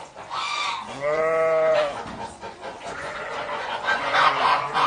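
Bleating calls: one drawn-out bleat about a second in, a shorter fainter one after it, then rougher, raspier calls near the end.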